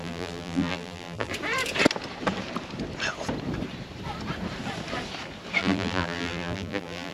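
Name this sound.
gear handling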